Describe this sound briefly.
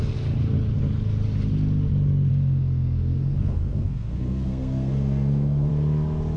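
Hyundai Veloster Turbo's turbocharged 1.6-litre four-cylinder with a catless downpipe exhaust, heard from inside the car with the windows down while driving.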